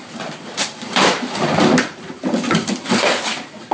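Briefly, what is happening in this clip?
Intermittent rustling and light knocks of loose plastic toy parts being handled, a few short irregular bursts.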